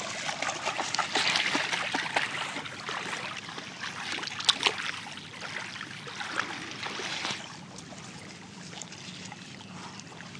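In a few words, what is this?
lapping water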